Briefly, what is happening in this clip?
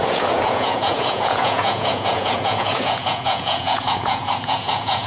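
Bachmann large-scale Thomas the Tank Engine model train, with its Annie and Clarabel coaches, running on its track: a steady mechanical rattle with fine rapid clicking from the wheels on the rails. It grows louder and fainter as the train comes close and moves away round the loop.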